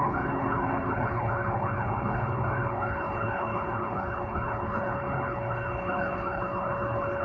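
Several sirens sounding together: a fast wailing siren cycling about three times a second over a steady siren tone, with a two-tone high-low siren near the start and a low steady tone underneath. This is the Godzina "W" siren salute that marks the anniversary of the Warsaw Uprising.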